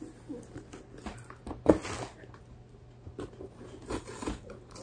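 Cardboard shipping box being handled and its packing tape picked and scraped at: scattered light rustles, scrapes and taps, with a sharper knock about two seconds in.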